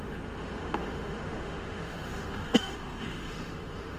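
Steady low background hum, with a brief throat sound from a man, like a short cough, about three seconds in.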